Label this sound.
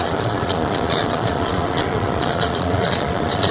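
crepe paper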